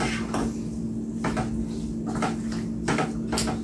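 Wooden spoon stirring pork and barbecue sauce in a saucepan: a string of short, soft scraping strokes at uneven intervals, over a steady low hum.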